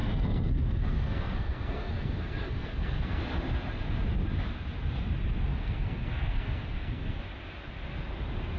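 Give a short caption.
Turbofan jet engines of an Airbus A321neo during a windy landing attempt that turns into a go-around.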